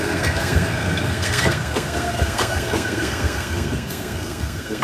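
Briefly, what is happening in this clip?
JR East E233 series 0 electric train passing, its wheels clacking over rail joints in irregular sharp clicks above a steady rumble.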